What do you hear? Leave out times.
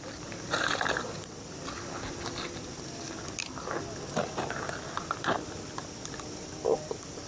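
Scattered crackling, snapping and rustling of dry twigs and brush being handled close to the microphone as fishing line is worked free of them, with a few sharp clicks. A faint steady high-pitched tone runs underneath.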